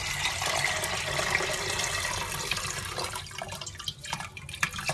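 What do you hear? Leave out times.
Water poured from a ceramic jug into a stainless steel pot.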